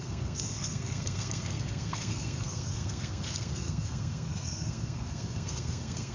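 Steady low rumble of outdoor background noise, with faint high chirps recurring every second or two.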